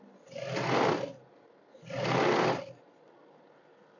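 Sewing machine stitching in two short runs of about a second each, each one speeding up and then stopping.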